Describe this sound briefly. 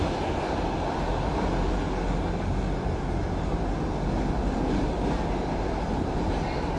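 Stockholm Metro C6 train running steadily: a loud, even rumble of wheels on rail and running gear, with a couple of faint clicks.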